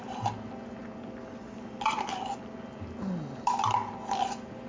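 A metal utensil scraping and tapping tomato paste out of a small tin can over a pan of sauce: a sharp metallic clink about two seconds in and two more close together near four seconds, over a steady low hum.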